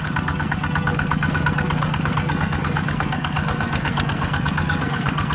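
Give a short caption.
Small farm tractor's engine running steadily with an even, rapid chugging as the tractor works across ploughed soil.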